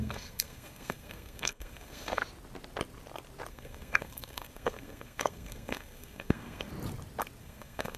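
Close mouth sounds of someone chewing raw sweet potato leaves: irregular crunches and clicks, a few a second.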